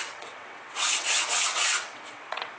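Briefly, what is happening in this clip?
Small wooden blocks rubbed by hand back and forth on a flat sanding board.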